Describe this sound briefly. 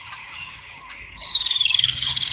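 Outdoor ambience of small birds chirping: short, high, repeated calls.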